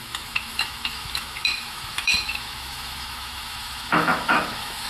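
Minced garlic sizzling gently in melted butter in a frying pan over a low flame, stirred with a metal spoon. Sharp clinks of the spoon and the dish against the pan come in the first two seconds or so, then a short louder scrape about four seconds in.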